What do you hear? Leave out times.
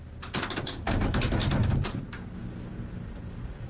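Rapid clicking and knocking from elevator buttons being pressed over and over.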